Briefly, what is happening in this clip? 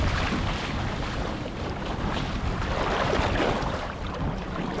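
Wind buffeting the microphone over water rushing and splashing along the hull of a paddled Kanuski outrigger-surfski hybrid, in uneven surges.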